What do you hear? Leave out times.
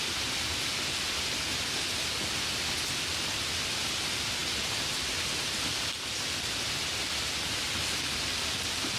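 Steady, even hiss like falling rain.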